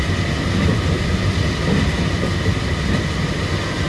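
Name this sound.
monorail train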